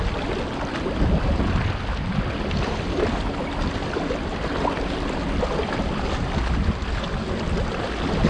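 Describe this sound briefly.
Wind buffeting the microphone in a steady low rumble, with small sea waves lapping and splashing against the rocks of a breakwater.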